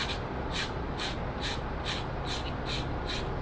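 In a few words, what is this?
sandpaper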